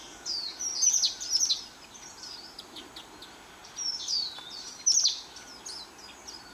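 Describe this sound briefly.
Several songbirds calling at once: a busy run of high chirps, trills and short whistles.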